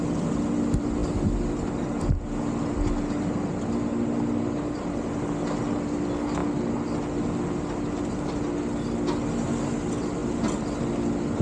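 Car driving on a rough dirt road: the engine runs at a steady pitch over the rumble of the tyres on the gravel, with wind buffeting the microphone held outside the car.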